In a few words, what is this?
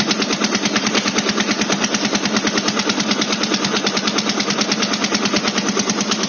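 motorcycle exhaust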